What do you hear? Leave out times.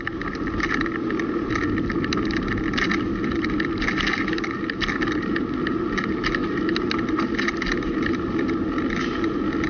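Steady rumble of wind and road noise on a bicycle-mounted camera during a road-bike ride on city streets, with frequent small clicks and rattles throughout.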